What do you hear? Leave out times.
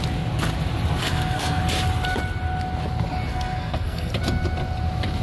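Van engine idling with a low, steady rumble under several sharp clicks and a high warning tone that sounds on and off.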